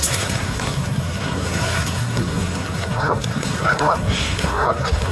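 Canada geese honking: four short honks in the second half, roughly one every three-quarters of a second.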